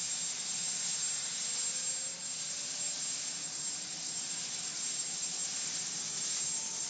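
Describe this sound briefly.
Marine One, a Sikorsky VH-3D Sea King helicopter, running its turbine engines.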